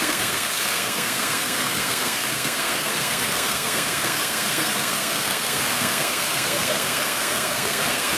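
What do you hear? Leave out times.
Rushing water, a steady unbroken noise.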